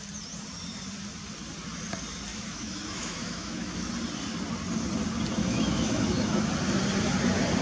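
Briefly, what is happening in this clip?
A motor vehicle passing.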